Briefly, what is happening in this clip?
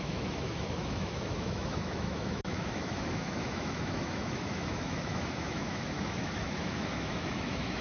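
Steady rushing of creek water tumbling over rock riffles, cascades and a small waterfall. Its tone shifts slightly a few times.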